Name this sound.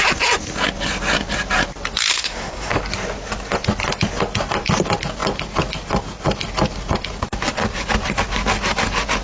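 blade cutting fabric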